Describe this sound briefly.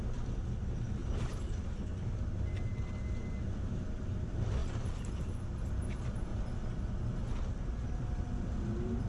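Interior running noise of a Scania K310UB bus under way: the 8.9-litre five-cylinder Scania DC9 diesel and ZF Ecomat six-speed automatic, with a steady low rumble of engine and road.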